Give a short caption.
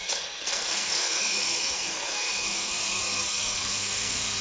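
Makita 125 mm sander with an 80-grit disc running against a wooden sash window frame, smoothing off the leftover paint and wood after rough stripping.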